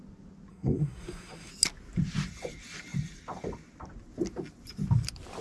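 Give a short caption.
Small waves slapping irregularly against the hull of a small boat in low, dull knocks.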